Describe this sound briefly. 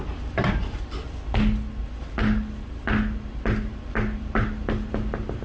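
A metal part drops with a clank and bounces, its hits coming faster and faster until it settles, with a low metallic ring that lasts throughout.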